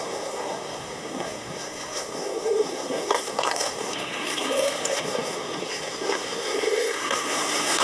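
Softwood frame pieces being handled and pressed together on an MDF workbench: soft rubbing and scraping with a few sharp wooden taps, two close together a little before halfway and two more near the end.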